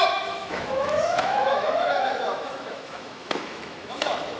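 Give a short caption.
Drawn-out shouted calls echoing in a large hall during taekwondo sparring.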